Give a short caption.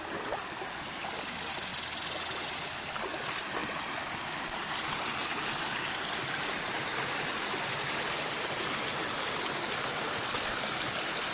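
Shallow creek water running over flat rock ledges and riffles.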